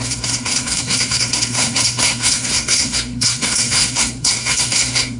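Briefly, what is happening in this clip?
Flour sifter being worked over a bowl.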